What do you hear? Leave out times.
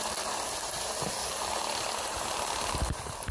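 Small electric motor of a 3D-printed G scale sweeper car running steadily, spinning its roller brush, which hisses as it sweeps light powder snow off the track.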